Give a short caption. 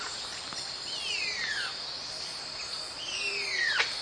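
Rainforest ambience: a steady high insect drone.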